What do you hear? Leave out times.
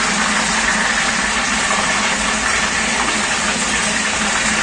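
A steady, even hiss of food cooking on a stove, without breaks.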